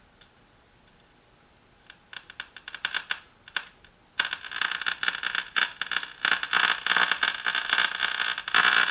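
Crackling, buzzing noise from the speaker of an early-1930s Silvertone 1704 tube radio as its line voltage is raised: faint crackles start about two and a half seconds in, turn into a loud steady noise about four and a half seconds in, and grow louder again near the end. The restorer suspects interference picked up on the antenna lead and likens it to a dimmer switch.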